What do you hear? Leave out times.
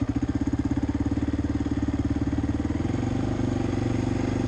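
Quad (ATV) engine running close by.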